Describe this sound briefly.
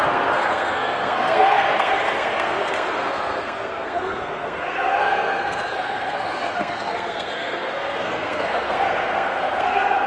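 Live basketball in an indoor gym: a basketball bouncing on the hardwood court, with shouting voices of players and spectators echoing in the hall throughout.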